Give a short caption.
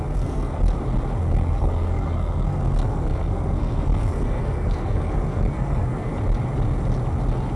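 Car's engine and tyre noise heard from inside the cabin while driving: a steady deep rumble.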